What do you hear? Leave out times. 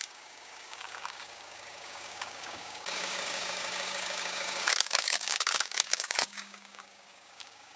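A car's engine running while its tyre rolls over plastic toys and building blocks, crushing them with clusters of sharp cracks and snaps.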